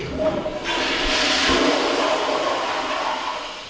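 A toilet flushing: a rush of water that swells in about a second in, then fades away over the next couple of seconds.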